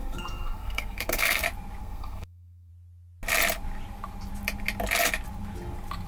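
Sewing machine stitching gathers into net fabric, heard as faint irregular clicks and light metallic clinks, cut by about a second of dead silence near the middle.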